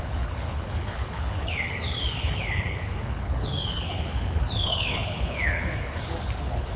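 Baby macaque giving a series of high squeals, each about half a second long and sliding down in pitch, several in quick succession, over a steady low outdoor rumble. A single sharp click near the end.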